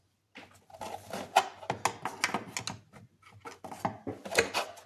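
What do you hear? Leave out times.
Screwdriver prying and scraping at a stuck thermostat in its housing on a Ford 3.5L EcoBoost engine: a run of irregular clicks, taps and short scrapes in clusters, with the thermostat not yet coming free.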